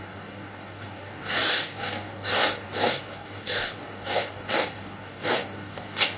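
A person slurping instant noodles off a fork: a string of about nine short, airy slurps, roughly half a second apart.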